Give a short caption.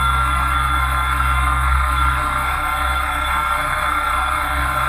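Logo 600 SX electric RC helicopter in flight, picked up by a camera bolted to its frame: a steady high whine from the motor and gears over a deep rushing of rotor wash and wind that swells and dips.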